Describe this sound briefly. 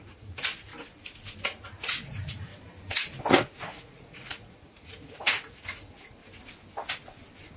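Scattered light clicks and rustles, a dozen or so at irregular intervals, of gloved hands handling a stiff electrical wire and working a spring-loaded wire stripper on it.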